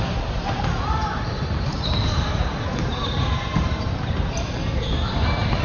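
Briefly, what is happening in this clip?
Several basketballs bouncing irregularly on a wooden court during warm-ups, echoing in a large hall, under a steady background of crowd chatter.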